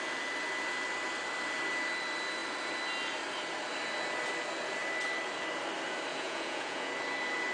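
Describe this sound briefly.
LL-283 (Q5) robot vacuum cleaner running: a steady whir with a thin, high-pitched whine on top.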